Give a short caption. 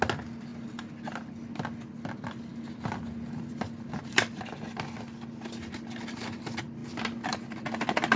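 A small cardboard product box being opened and handled: scattered taps, clicks and scrapes of cardboard.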